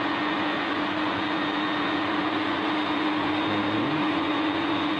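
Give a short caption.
Wet vacuum running steadily with a high motor whine, sucking dirty soapy water off a marble floor through its floor wand.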